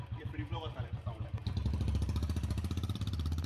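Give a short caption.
Royal Enfield Classic 350 single-cylinder engine through an adjustable stainless aftermarket silencer set to its loud 'Mini Punjab' setting: thumping at idle.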